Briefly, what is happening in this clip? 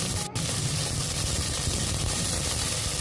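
Sliced onions and garlic sizzling in hot oil in a stainless steel pressure cooker pot while a spatula stirs them, with small scraping clicks against the metal.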